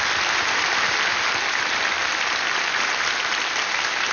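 Studio audience applauding, a steady patter of many hands that slowly eases off.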